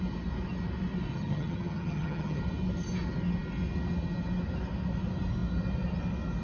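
Freight train's covered hopper cars rolling past at close range: a steady rumble of wheels on rail, with a brief high wheel squeal about two and a half seconds in.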